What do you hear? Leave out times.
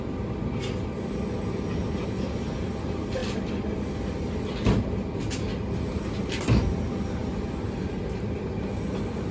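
Metal utensils and tongs clicking and knocking against a steel griddle and serving trays, scattered single strikes over a steady background rumble.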